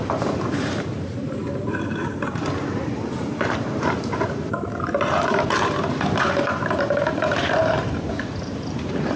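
Empty plastic bottle knocked, crinkled and scraped against concrete as a baby macaque handles it. The clicks and crackling come in scattered bits at first, then pile up for a few seconds in the second half.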